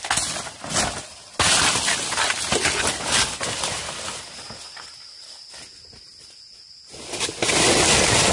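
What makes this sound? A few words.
insects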